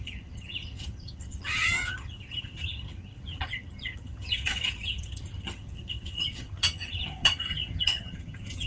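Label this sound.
birds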